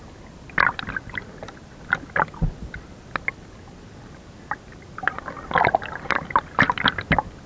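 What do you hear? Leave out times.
Water sloshing and gurgling around a camera held in the sea at and just below the surface, with scattered crackles and clicks.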